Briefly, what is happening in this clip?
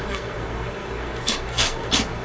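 Cordless driver working small screws into an angle grinder's switch housing: a string of about eight short clicks and scrapes.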